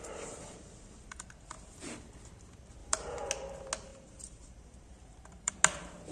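Scattered small sharp clicks and taps of a small screwdriver working on the screws and metal midframe of a Redmi Note 7 Pro phone, with the two loudest close together about five and a half seconds in.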